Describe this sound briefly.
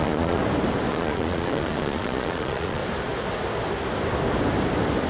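Thunderstorm ambience: a steady rushing wash of noise, mostly low in pitch, that swells and eases a couple of times.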